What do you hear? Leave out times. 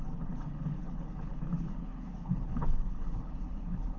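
Off-road vehicle's engine running low and steady as it crawls along a muddy dirt trail.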